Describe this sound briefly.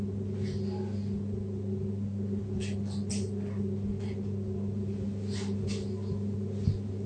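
Steady low hum.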